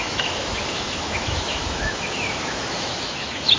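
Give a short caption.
Many small birds singing at once, a dense run of short chirps and trills, with a few sharp clicks.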